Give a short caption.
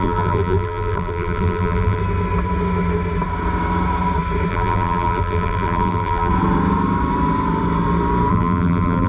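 Locost race car's engine heard onboard at racing speed, running hard under load.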